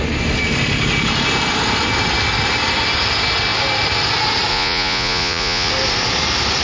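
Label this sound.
bus engine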